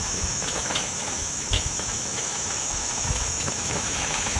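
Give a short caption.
A steady high-pitched insect drone, typical of cicadas, with scattered faint clicks and soft thuds of footsteps on a dirt road.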